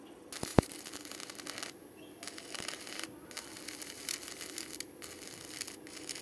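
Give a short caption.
Stick-welding arc from an Arc200 inverter welder burning a water-dipped 3.2 mm electrode, crackling in stop-start bursts as the arc is struck and restruck, with two sharp ticks. The jerky, sputtering arc comes from the wet flux coating cracking.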